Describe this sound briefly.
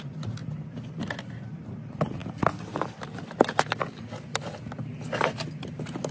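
Wiring harness being pushed and worked by hand behind a plastic dashboard, giving irregular small clicks, ticks and rustles of wire and plastic, over a steady low hum.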